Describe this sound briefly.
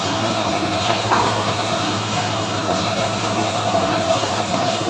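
Engine of a homemade cart-mounted sawmill running steadily.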